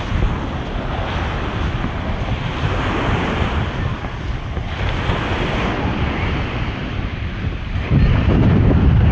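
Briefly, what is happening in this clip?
Small Lake Superior waves breaking and washing up a sandy beach.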